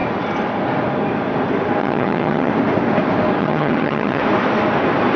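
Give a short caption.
Autorack cars of a long freight train rolling steadily past, wheels running on the rails.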